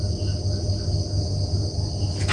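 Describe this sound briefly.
Steady high-pitched chirring of insects in the background.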